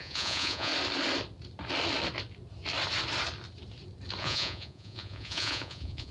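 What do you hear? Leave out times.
Hands crushing and crumbling molded blocks of dry, gritty powder in a plastic bucket. The blocks break with irregular, crisp crunches, and gritty crumbling and rubbing fills the gaps as the pieces are pressed and mixed.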